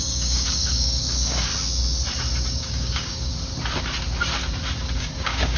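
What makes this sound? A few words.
insects, trampoline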